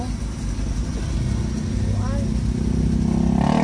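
Motor traffic heard through an open car window: a steady low engine and road rumble, with an engine revving up, rising in pitch, near the end.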